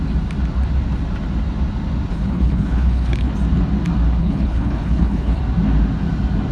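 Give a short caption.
MTR South Island Line metro train running on its track, heard from the front of the train.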